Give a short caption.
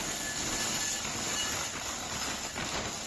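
Frosted Flakes cereal pouring from a plastic bag liner into a glass bowl.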